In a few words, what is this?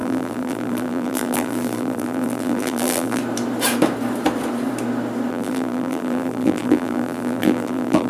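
electric screwdriver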